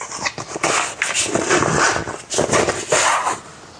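Rustling and knocking as a VIAIR 88P portable air compressor and its coiled hose and power cord are pulled out of a fabric carry bag, with fabric scraping and plastic and rubber rubbing in irregular bursts.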